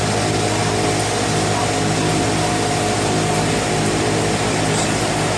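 Steady mechanical hum of a small motor, like a room fan or air conditioner, with a faint steady whine above it.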